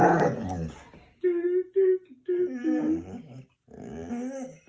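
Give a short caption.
Dog vocalizing at its owner for attention.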